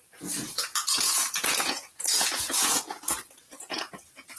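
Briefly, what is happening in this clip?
Kettle-style jalapeño potato chips being bitten and chewed.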